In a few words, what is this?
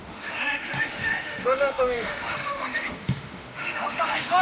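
shouting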